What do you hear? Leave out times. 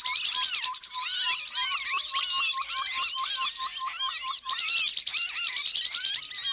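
Bird-lure recording of grey-headed babbler calls: a dense chorus of many overlapping high chirps, over a fast run of short notes on one low pitch that stops briefly a few times and starts again.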